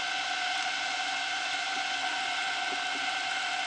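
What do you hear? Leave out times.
A steady, high-pitched background whine made of several constant tones, with no change in pitch or level.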